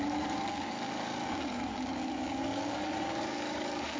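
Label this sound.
truck engine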